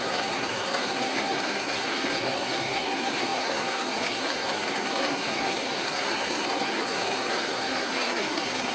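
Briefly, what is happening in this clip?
Metal lathe running steadily, turning down a workpiece held between the chuck and a live center.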